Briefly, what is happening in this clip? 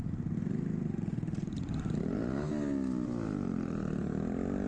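Several Honda Grom 125 cc single-cylinder mini motorcycles riding in a group at low speed, the engines running steadily.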